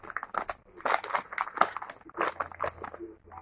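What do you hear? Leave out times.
Plastic food containers and tortilla chips being handled at a table: a run of irregular crackling, crinkling rustles.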